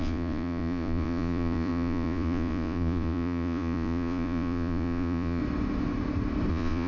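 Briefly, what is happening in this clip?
Standing electric locomotive running at rest, its equipment giving a steady, even hum.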